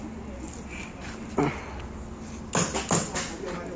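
Two sharp pops about a third of a second apart near the end: paintball markers firing. A faint short voice is heard a little earlier.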